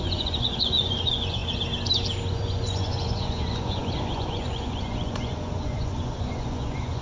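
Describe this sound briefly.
Small birds singing, repeated rapid trills and chirps coming and going over a low steady background rumble.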